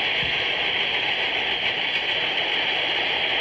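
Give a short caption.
A freight train's cars rolling steadily past: a continuous, even rush of wheels on rail.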